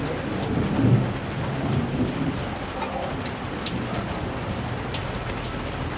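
Rain falling during a thunderstorm, with scattered sharp drops striking nearby. A low rumble of thunder swells about half a second in and fades over the next couple of seconds.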